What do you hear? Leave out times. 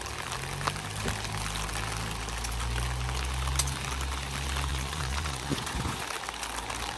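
Light rain falling steadily, a dense even hiss of many small drops.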